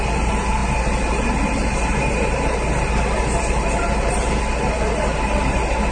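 Fire truck's engine running steadily, a constant low drone.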